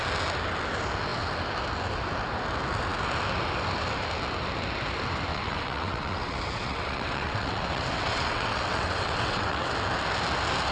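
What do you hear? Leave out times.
RS-25 liquid-hydrogen/liquid-oxygen rocket engine firing steadily during a long-duration hot-fire test.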